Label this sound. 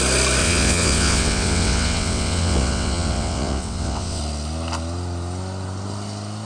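car engine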